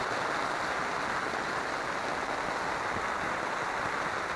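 Steady rain pattering on the fabric roof of an inflatable air awning.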